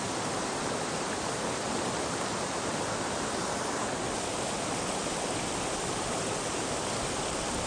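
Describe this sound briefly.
Steady rushing of water: an even, loud hiss without a break.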